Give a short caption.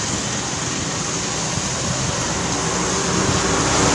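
Steady rushing noise of highway traffic with wind on the microphone.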